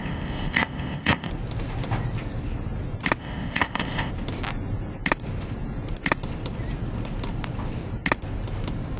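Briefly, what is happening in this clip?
Computer mouse clicking: several dozen sharp single clicks at irregular intervals, sometimes two in quick succession, over quiet room tone. Each click places a vertex of a line being traced in drawing software.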